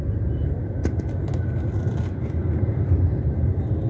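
Steady low rumble of a Tata Nexon's engine and tyres heard from inside the cabin while driving, with a faint click about a second in.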